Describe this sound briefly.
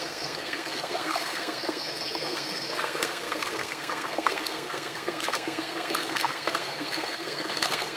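Feet and legs splashing into a shallow stream.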